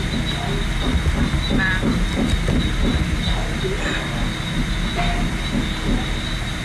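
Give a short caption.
Computer keyboard typing: scattered short key taps over a steady low rumble with a faint high-pitched whine.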